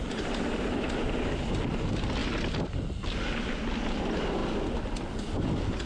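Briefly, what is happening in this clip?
Wind buffeting the microphone and knobby tyres rumbling over a dirt singletrack as a mountain bike descends at speed, with frequent short knocks and rattles from the bike over bumps and rocks.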